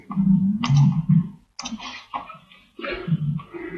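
Computer keyboard keys clicking in short, irregular runs of keystrokes as someone types.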